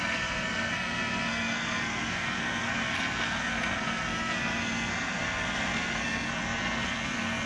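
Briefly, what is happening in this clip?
Fendt 936 tractor's six-cylinder diesel running steadily under load while driving a crane-fed wood chipper for wood chips.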